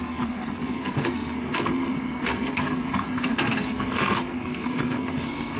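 JCB JS205 tracked excavator's diesel engine running steadily with a steady high whine as the machine digs, broken by several sharp knocks of the bucket and arm working the soil.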